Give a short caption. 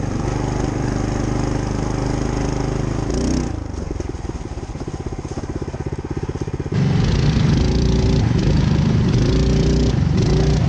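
Mega Moto 212 mini bike's 212cc single-cylinder engine running as the bike is ridden over a dirt trail.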